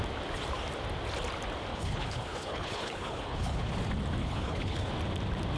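Steady rush of river current, with wind buffeting the microphone in a low rumble that swells about three and a half seconds in.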